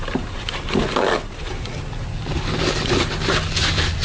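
Dry paper towel crinkling and rubbing as vape tank parts are wiped clean, with one sharp click about a second in.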